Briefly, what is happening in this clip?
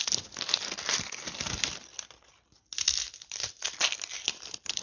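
Dry, papery onion skins crackling and tearing as they are peeled off an onion by hand.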